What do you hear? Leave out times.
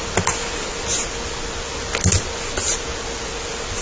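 A few sharp clicks at a computer.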